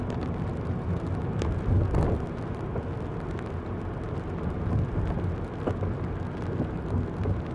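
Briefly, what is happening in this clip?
Car being driven, recorded onboard: steady engine and road rumble.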